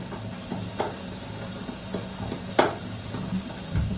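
Steady hiss of a bathroom sink tap running, with a few short scratchy clicks; the loudest comes nearly three seconds in.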